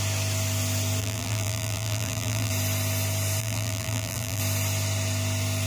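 Hot air rework gun blowing steadily: a constant hiss of air over a low motor hum with a thin steady whine. Its nozzle is heating a COF driver chip bonded to an LCD panel, softening the bond so the chip can be removed.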